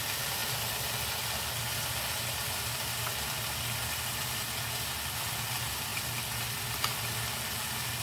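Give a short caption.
Sausage patties sizzling steadily in a frying pan, with a fork clinking and scraping against a bowl as egg is mixed into batter.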